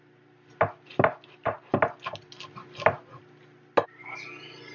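Chef's knife slicing a cooked tri-tip roast, the blade knocking on a wooden cutting board in an irregular series of sharp taps, with a thin rising squeal near the end.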